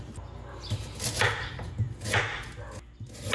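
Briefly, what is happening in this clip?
Knife cutting cabbage on a wooden cutting board: sharp knocks of the blade on the board in irregular clusters, with short pauses between them.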